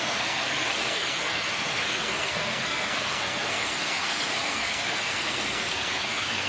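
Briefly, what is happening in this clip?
HO-scale model trains running on the layout: a steady rushing hiss of wheels and small motors on the track, with several trains moving at once.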